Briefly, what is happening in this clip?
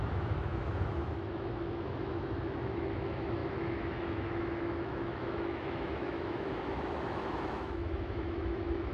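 Jet engines of large airliners taxiing.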